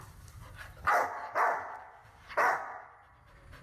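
A large tan dog barking three times: two barks close together about a second in, then one more about a second later, each with a short echo after it.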